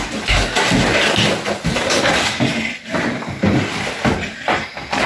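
Footsteps and small knocks, then a wooden dresser drawer being pulled open and a book put into it.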